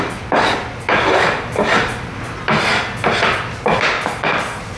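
A hand brushing sawdust off a wooden sanding jig in a run of about eight short swipes, roughly one every half second to second.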